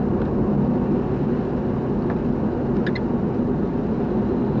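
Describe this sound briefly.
Car driving along: steady road and engine rumble.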